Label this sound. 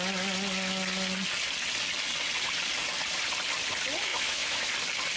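liquid pouring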